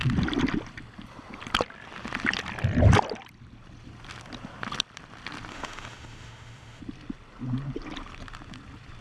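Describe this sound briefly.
Scuba diving sounds heard underwater: a diver's regulator breathing.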